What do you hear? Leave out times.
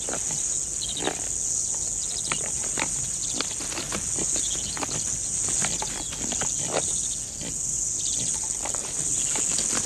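Two topi bulls fighting with locked horns: irregular knocks and clacks of horn on horn, with grunting from the animals. A steady high insect chorus runs underneath.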